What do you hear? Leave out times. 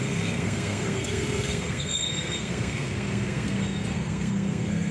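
Steady low hum of road traffic with idling engines, with light clicks of clear plastic food containers being handled.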